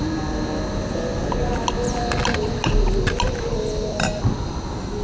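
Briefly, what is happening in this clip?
Steel knife and fork clinking against a porcelain plate while cutting an omelette: about five short, ringing clinks in quick succession, over a faint quiet background.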